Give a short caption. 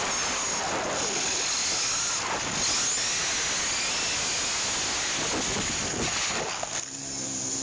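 Onboard sound of a Tamiya Blazing Star RC car on its TA-01 four-wheel-drive chassis, driving over asphalt: electric motor and gear whine rising and falling with speed over a rough rolling noise.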